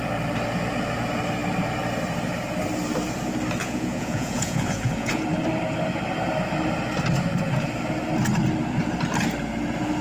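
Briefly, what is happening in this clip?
Komatsu PC78US mini excavator's diesel engine running steadily under hydraulic load while digging.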